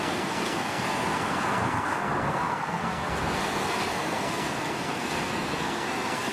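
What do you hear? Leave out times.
Rushing whitewater of a standing wave being surfed by a kayak, a loud, steady roar of churning water.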